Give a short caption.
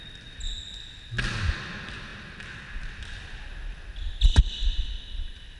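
Volleyball play in a gym: a series of sharp hits of hands on the volleyball, plus the ball striking the floor, each echoing in the hall. Short high squeaks of shoes on the sports floor come between the hits.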